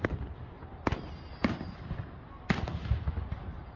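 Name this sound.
fireworks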